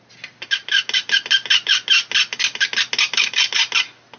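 A hand tool scraping paint off a painted plastic model-kit part in rapid back-and-forth strokes, each with a chirpy squeak. The paint is being removed to get a stronger glue joint. The strokes start about half a second in, stop briefly about three and a half seconds in, then resume.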